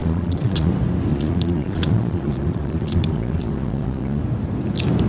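A cat chewing on a rat, with irregular wet crunches and sharp clicking bites as it works the carcass between its teeth. Under them runs a steady low background noise.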